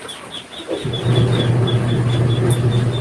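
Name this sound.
washing machine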